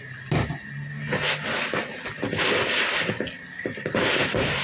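A hand mixing and squeezing soft yeast dough in a plastic bowl: irregular squishing and slapping strokes, with a sharp knock about half a second in.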